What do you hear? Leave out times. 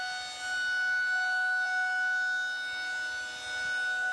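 Federal Signal 2001 electromechanical outdoor warning siren sounding a steady, single-pitch alert tone at full speed during a monthly test. The horn rotates, so the tone swells and fades slowly as it turns toward and away from the listener.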